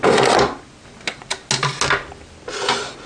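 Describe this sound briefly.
Hard plastic toy storage box handled: clicks and rattles as its cover is pressed on, two short scraping slides as the cover is slid off.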